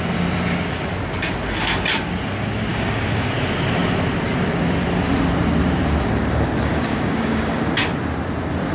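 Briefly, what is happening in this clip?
Guardrite roll-up steel security gate being raised.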